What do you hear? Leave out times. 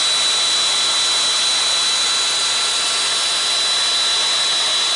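CNC router spindle running at speed while its ball-end bit mills a sphere out of foam. It is a loud, steady high-pitched whine over a rushing hiss.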